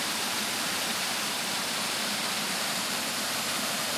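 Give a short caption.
Water rushing steadily down a sloping bare rock slab at a waterfall: a loud, even hiss of fast, shallow water sheeting over the rock.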